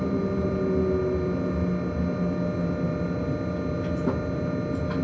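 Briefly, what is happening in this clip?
Inside the cab of an ÖBB class 1116 Taurus electric locomotive on the move: steady running noise from the traction motors and converter, with wheel-on-rail rumble.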